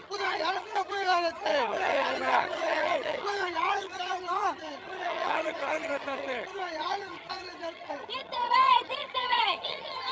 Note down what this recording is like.
Mahatma Gandhi Road - Pondicherry, Manifestation, Ambiance